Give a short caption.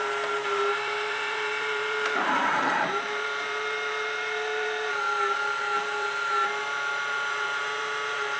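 Small electric gear motors of an Omnibot 2000 robot whirring as it moves its arms and drives.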